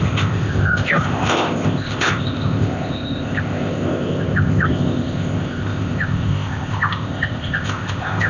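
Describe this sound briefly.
Caged birds: brief high chirps scattered through.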